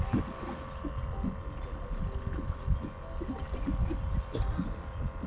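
Wind buffeting the microphone and water slapping against a small open boat's hull on choppy sea, with a steady hum underneath.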